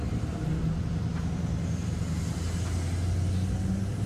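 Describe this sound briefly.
Tuned, deleted Duramax V8 turbo-diesel in a Chevrolet Silverado 2500 pulling hard under acceleration, heard from inside the cab.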